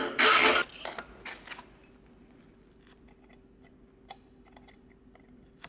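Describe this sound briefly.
A metal hand file rasping in about four strokes across small steel teeth held in a vise. After a pause, a hammer strikes a chisel held on red-hot steel resting on a steel plate, in three quick runs of blows, each blow ringing briefly.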